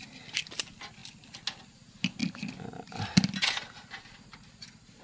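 Light clicks and rustling from a thin jumper wire being handled over a circuit board, with a short, louder low-pitched sound about two to three and a half seconds in.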